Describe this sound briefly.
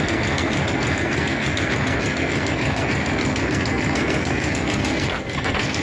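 Narrow-fabric needle loom running at speed while weaving striped tape: a loud, steady, very rapid mechanical clatter.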